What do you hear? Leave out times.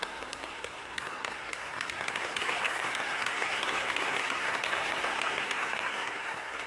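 Audience applauding.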